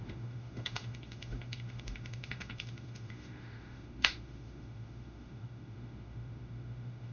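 Typing on a computer keyboard: a sharp click at the start, then a quick run of key clicks for a couple of seconds, and one louder single click about halfway through.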